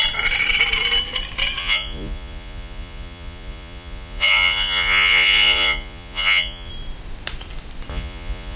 I recorded my Sai to get a variety of metal impacts, tones, rings, clangs and scrapes.